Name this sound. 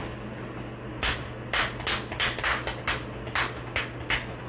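clicks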